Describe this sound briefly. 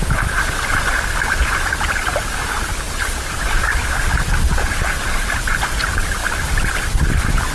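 Water rushing and splashing along the bow of a Bonito Aquarius 22 sailboat under way, with a steady low wind rumble on the microphone.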